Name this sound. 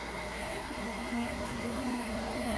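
vacuum cleaner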